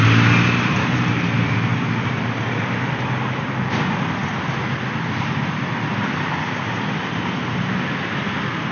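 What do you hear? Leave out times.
Road traffic.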